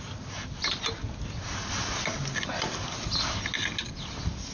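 Scattered metallic clicks and light knocks of a spanner turning the tie-rod nuts that draw the end cap onto a tractor's hydraulic steering cylinder.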